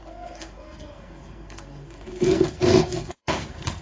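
Kitchen knife cutting the wet flesh off the base of a pineapple crown and scraping on a stainless steel plate. It is quiet at first, then two short, louder cuts or scrapes come near three seconds in.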